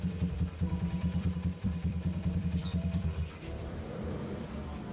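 Classic Honda motorcycle engine running through a freshly fitted aftermarket racing exhaust, loud and pulsing as the throttle is worked, then dropping to a quieter, steady idle about three and a half seconds in.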